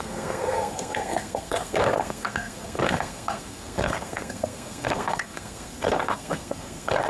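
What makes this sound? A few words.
drinking water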